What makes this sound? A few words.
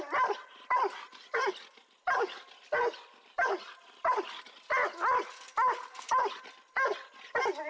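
dog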